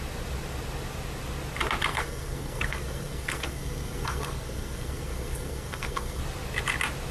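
Keystrokes on a computer keyboard: several short clusters of taps starting about one and a half seconds in, as a username and then a password are typed at a login prompt, over a faint steady low hum.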